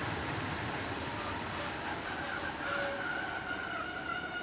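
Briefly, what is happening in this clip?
A passenger train hauled by an EP07 electric locomotive runs past along the platform.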